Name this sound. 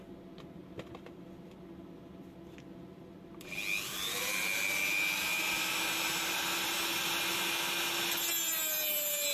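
rotary tool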